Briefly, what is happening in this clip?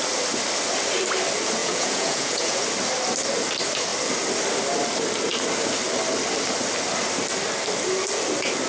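Chicken box patties frying in hot oil on medium-to-low heat.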